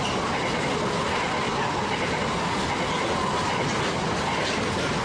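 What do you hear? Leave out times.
A long train of Qube grain hopper wagons rolling past, the wheels clattering steadily.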